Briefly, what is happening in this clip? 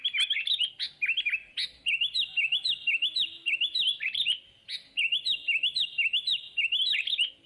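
Sooty-headed bulbul (kutilang) singing in long runs of fast, chattering, quickly rising notes, broken by short pauses.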